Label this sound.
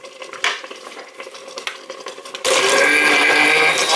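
immersion blender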